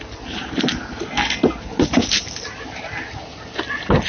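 Metal clinking and jingling of a police officer's keys and gear, with scattered sharp clicks, then a few louder knocks near the end as he works at the patrol car.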